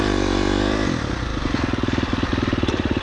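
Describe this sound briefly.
Dirt bike engine running while the bike is ridden along a trail, the revs rising and falling with the throttle.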